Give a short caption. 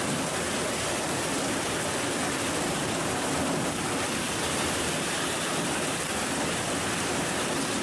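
Heavy rain falling steadily, a dense, even hiss of drops.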